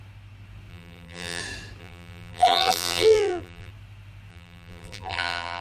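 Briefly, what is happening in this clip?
A person sneezing.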